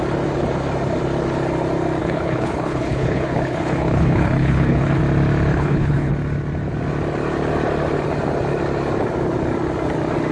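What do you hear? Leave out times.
Quad bike engine running steadily under load as it climbs a gravel track, heard from the rider's seat.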